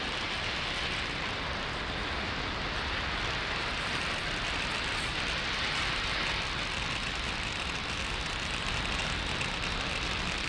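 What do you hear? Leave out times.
Falcon 9 first stage's nine Merlin engines burning at full thrust during ascent: a steady rumble of rocket exhaust with no pitch, even in level throughout.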